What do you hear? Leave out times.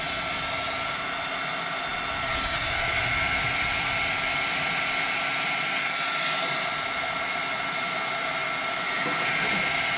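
Electric heat gun running with a steady fan whine, shrinking heat-shrink tubing over a wire.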